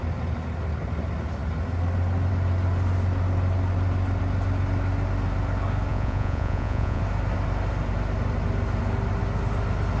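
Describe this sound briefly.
Scania DC9 9-litre diesel engine heard from inside the bus, idling steadily with a low hum.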